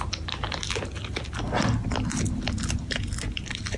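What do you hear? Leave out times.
Miniature dachshund chewing a hard dried treat: faint, irregular crunches and clicks of teeth on the chew.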